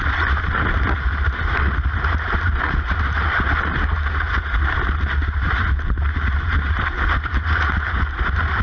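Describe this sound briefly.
Cross-country ski gliding and striding in a classic track, heard through a camera fixed to the ski: a steady scraping hiss over a constant low rumble of vibration and wind on the microphone.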